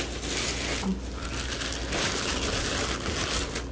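Clear plastic bag of toy stuffing crinkling as it is handled and reached into, louder in the second half.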